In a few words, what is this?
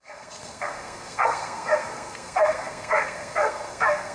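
dog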